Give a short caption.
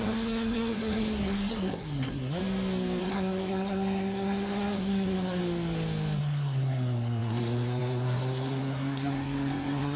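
Legend car's motorcycle-derived four-cylinder engine under hard driving, heard from inside the cockpit.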